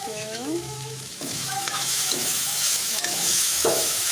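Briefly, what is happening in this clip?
Mushrooms, potatoes and spice masala frying in oil in a metal pot, sizzling.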